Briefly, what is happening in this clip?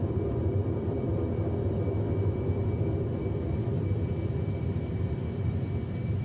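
Simulated Airbus A320 cockpit sound of both jet engines at takeoff (TOGA) thrust during the initial climb: a steady rumble with a steady high whine over it.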